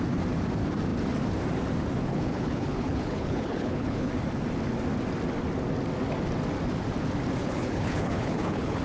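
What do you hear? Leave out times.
Steady rush of waves and wind on the microphone, mixed with the wash of powerboats and motor yachts running through the water.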